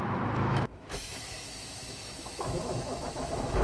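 Kenworth W900L semi truck's diesel engine idling with a steady low hum. About a second in, the sound cuts abruptly to a quieter, steady hiss.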